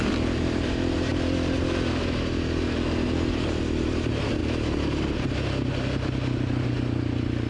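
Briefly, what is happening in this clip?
Yamaha Raptor 700R SE's single-cylinder four-stroke engine running as the quad rides a dirt trail, its pitch rising and falling with the throttle, with loose gravel scraping and clattering under the tyres.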